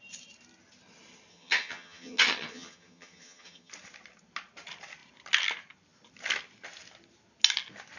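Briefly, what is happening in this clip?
Roasted peanuts being stirred and picked over by hand in a plastic bowl.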